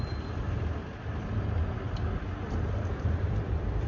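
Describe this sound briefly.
Flatbed tow truck's engine running with a steady low rumble as its winch draws a car up the tilted bed, over city street noise.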